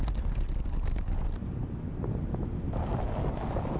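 Wind buffeting the microphone over the rumble and rattle of an electric kick scooter riding over cobblestones, with many small knocks from the stones. About three seconds in the sound turns to a smoother, louder hiss.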